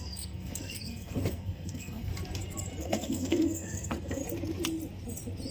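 A flock of domestic pigeons cooing, with low warbling calls strongest in the second half. High chirping and a few sharp clicks sound among them.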